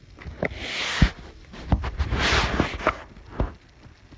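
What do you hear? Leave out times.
Wind buffeting a phone's microphone outdoors.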